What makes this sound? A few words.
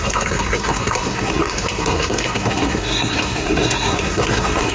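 running water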